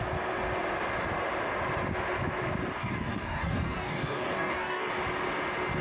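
Boeing 767 airliner's twin jet engines running at taxi power: a steady rumble with a thin, high whine held on one pitch, and irregular low buffeting.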